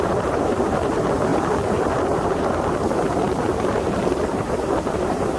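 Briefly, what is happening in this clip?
A Sea Ray motorboat under way, its running blended with a steady rush of wind on the microphone.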